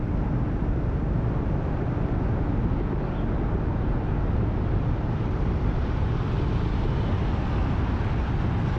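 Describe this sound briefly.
Steady city street traffic noise, a dense mix of vehicle engines and road noise with no single event standing out.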